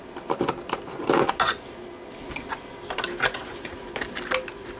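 A screwdriver clicking and tapping against screws and the metal bracket inside an opened 2011 iMac as the screws are loosened. There are scattered small clicks, and the loudest is a sharp knock about one and a half seconds in.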